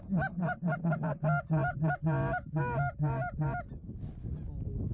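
A hunter's goose call blown close by, a fast even run of honks and clucks at about three a second that stops about four seconds in.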